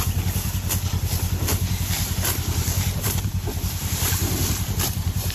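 A cow tearing off and chewing the tops of tall bromegrass at close range: irregular short tearing and crunching sounds over a steady low rumble.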